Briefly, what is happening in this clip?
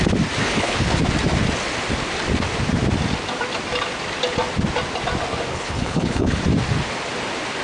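Wind blowing outdoors.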